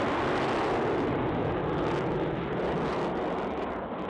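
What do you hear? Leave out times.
Jet noise from the CF-18 Hornet's twin General Electric F404 turbofans during a display pass.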